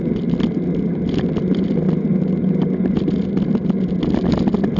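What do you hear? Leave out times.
Zero FX electric motorcycle on the move: a low rumble.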